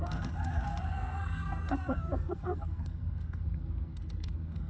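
A chicken calling: one long held call lasting about a second and a half, followed by a quick run of short clucks.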